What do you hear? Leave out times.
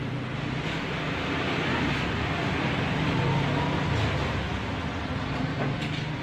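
Workshop background.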